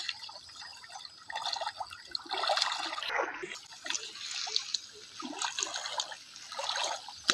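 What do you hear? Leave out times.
River water sloshing and swishing around a person wading waist-deep, in faint, irregular splashes as the body and arms push through the water.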